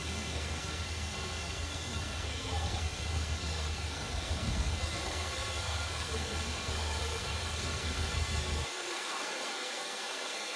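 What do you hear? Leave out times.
Steady low hum and hiss of a sleeper train standing at a station platform.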